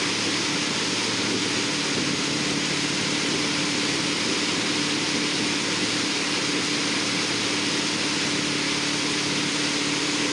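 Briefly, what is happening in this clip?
Tow boat running steadily at speed, its engine giving a constant low hum under the loud rush of the churning wake and wind.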